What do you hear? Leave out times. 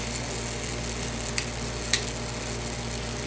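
Four faint, unevenly spaced clicks from a clock movement's strike train as it runs through its count, over a steady low hum.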